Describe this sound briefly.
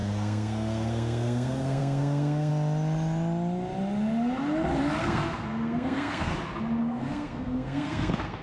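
Turbocharged FG Falcon's straight-six holding a low, steady note.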